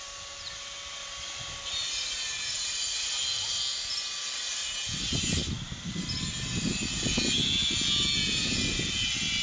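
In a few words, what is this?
airship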